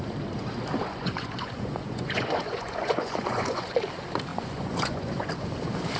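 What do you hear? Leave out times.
Water lapping softly at a plastic kayak hull under a steady hiss of wind and water, with scattered light clicks and knocks from the fishing gear and hull.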